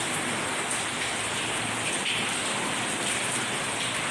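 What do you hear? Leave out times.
Marker pen writing on a whiteboard: a few faint brief scratching strokes over a steady low background hiss.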